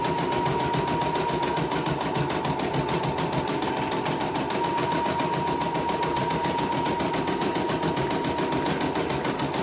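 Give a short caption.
CNY computerized embroidery machine stitching a design: the needle bar runs at a fast, even rate over a steady motor whine as the hoop steps beneath it, during a test run after repair.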